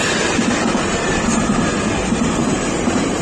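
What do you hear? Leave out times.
Freight train of container-laden flat wagons rolling past at close range, the wheels clattering rhythmically over the rail joints in repeating groups of knocks over a steady rumble.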